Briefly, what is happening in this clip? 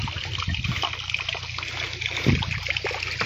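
Water trickling along an earthen field irrigation channel, with scattered clicks and rustles and a low steady hum underneath.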